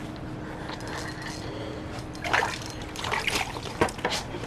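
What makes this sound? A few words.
water splashing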